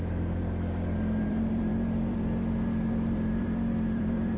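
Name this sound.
vehicle engine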